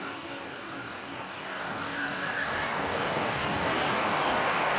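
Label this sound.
jet engine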